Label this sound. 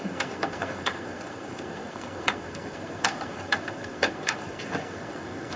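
wire connector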